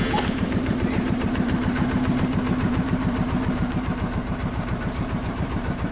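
Klotok river boat's diesel engine running steadily, with a rapid, even chugging pulse.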